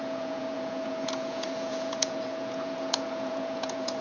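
A few faint, scattered clicks and taps as fingers work a flat ribbon cable into its connector on a laptop board, over a steady faint hum.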